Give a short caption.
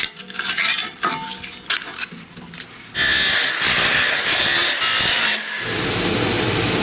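Workshop metalworking sounds.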